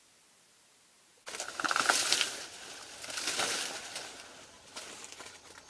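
Dry banana leaves rustling and crackling. The sound starts suddenly about a second in, after near silence, and swells twice before easing off.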